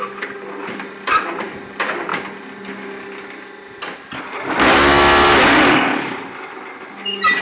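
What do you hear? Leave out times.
ZCJK4-15 hydraulic block-making machine running with a steady hum, broken by scattered metal clanks.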